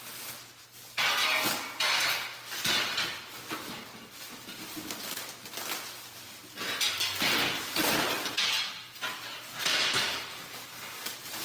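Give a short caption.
Irregular metallic clanks, knocks and rattles as a steel shipping crate frame is taken apart around a boxed minibike, over a faint steady low hum.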